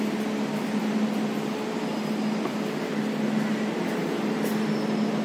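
A steady low hum under an even rushing noise.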